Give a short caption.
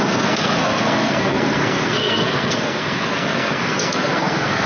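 Road traffic passing.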